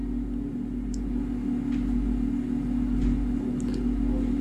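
A steady low electrical hum of room background noise, with a few faint short clicks scattered through it.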